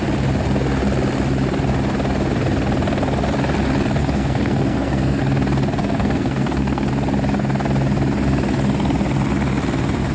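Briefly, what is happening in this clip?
Helibras AS350 Esquilo helicopter, its turbine and main rotor running loud and steady as it settles onto a grass field and sits on the ground with the rotor still turning.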